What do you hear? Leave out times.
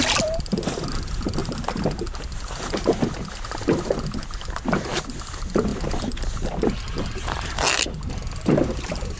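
Water slapping and sloshing against a small boat's hull.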